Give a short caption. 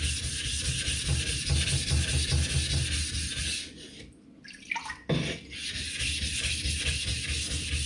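Flattening plate scrubbed back and forth over a wet Imanishi Bester #1000 waterstone, a steady gritty rubbing, to level a stone whose surface is not flat out of the box.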